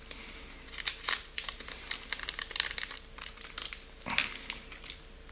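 Small clear plastic parts bag crinkling as it is handled and opened, in a run of short irregular crackles, with a louder rustle about four seconds in.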